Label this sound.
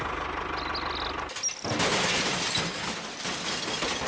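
dump trailer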